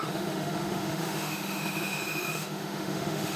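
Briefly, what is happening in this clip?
Bandsaw running and cutting a small plywood block: a steady motor hum with a higher whine that comes and goes as the blade cuts.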